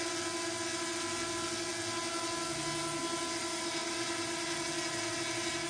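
A steady, unchanging hum with a whine over it, with no breaks or changes in pitch.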